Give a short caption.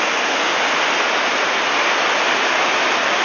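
Steady rushing of ocean surf on a lava-rock shoreline, heard as an even wash of noise.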